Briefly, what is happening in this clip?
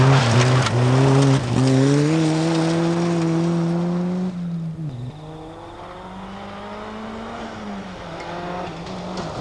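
Rally cars coming through one after another on a gravel stage, their engines revving hard. Engine pitch climbs and falls back repeatedly as the drivers change gear and lift off, with the hiss of tyres and gravel under it.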